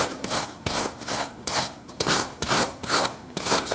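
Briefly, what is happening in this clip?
A large rasp drawn in quick repeated strokes across the block of a saddle knee roll, shaving it to shape.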